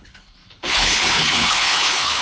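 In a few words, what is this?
power tool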